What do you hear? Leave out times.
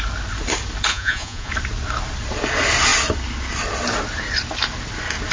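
A child chewing candy: faint, irregular crunches and mouth clicks close to the microphone.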